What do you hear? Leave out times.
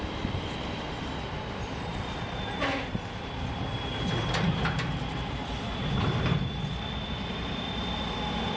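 Diesel semi-tractor pulling a loaded dump trailer moves slowly, its engine a low rumble.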